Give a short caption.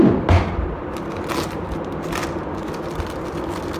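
Clear plastic wrapping around a leather wallet crinkling and crackling as hands handle it, in many small crackles.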